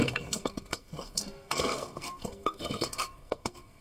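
Metal spatula clinking and scraping against a metal wok and a stainless steel bowl as cooked pasta is tipped from one into the other. Many small knocks, some with a short metallic ring, and two sharper knocks near the end.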